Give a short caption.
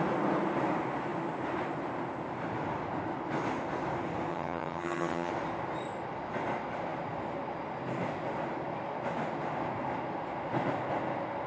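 Keio 7000-series electric train, motor car DeHa 7271, running steadily along the line: an even rumble of wheels on rail and car noise, with light clickety-clack and a faint steady tone from the running gear.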